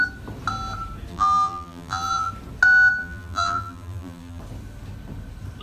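Telephone keypad tones dialing a number: six short two-note beeps about two-thirds of a second apart, each a different key.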